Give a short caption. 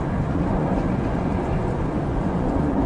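Steady sleep-aid noise track.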